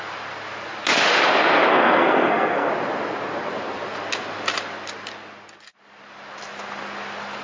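A single shot from a Mauser K98 bolt-action rifle, its report followed by a long rolling echo that dies away over about four seconds. About three seconds after the shot, several sharp metallic clicks as the bolt is worked.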